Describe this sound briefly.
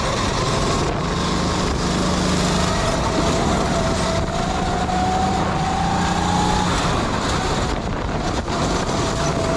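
Kart engine running hard on a lap.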